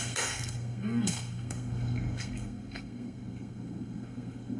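Cutlery clinking on a plate a few times at the start, then a brief hummed "mm" that rises and falls in pitch about a second in, followed by faint eating sounds and a sip from a mug near the end. A steady low hum runs underneath.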